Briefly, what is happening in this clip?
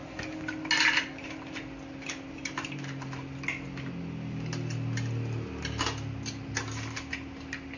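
Mussel shells clinking and clattering against a stainless steel pot and against each other as they are stirred with a wooden spatula and lifted out with tongs into a glass dish.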